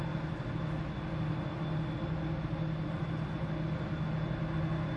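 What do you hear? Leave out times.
Steady mechanical hum of a vertical-lift railroad bridge's drive machinery running as the span moves.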